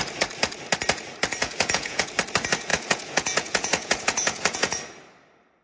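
AKM rifle in 7.62×39 mm, semi-automatic, fired in a fast string of about five or six shots a second for about five seconds. The firing stops and the echo dies away over the next second.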